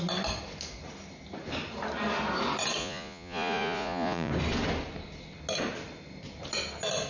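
Metal spoons and forks clinking and scraping against ceramic plates while food is served and eaten, with a scattering of sharp clinks, the loudest near the end.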